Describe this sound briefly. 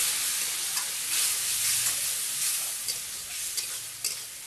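Spiced onion-tomato masala sizzling hard in a metal kadai just after a splash of water has gone into the hot oil.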